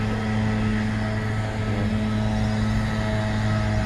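Leaf blower's small engine running at a steady speed, a constant drone.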